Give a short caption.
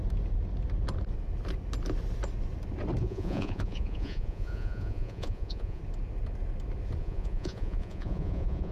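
Road traffic on snow-covered streets: vehicle engines and tyres with a heavy low rumble.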